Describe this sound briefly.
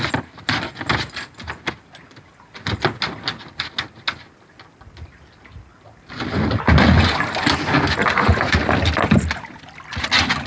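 Kayak paddling on a river: a paddle splashing and dripping water.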